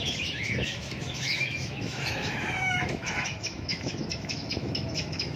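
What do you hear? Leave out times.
Many caged birds chirping and twittering in short calls.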